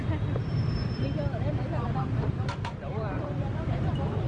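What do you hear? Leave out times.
Steady street-traffic rumble, with people talking in the background.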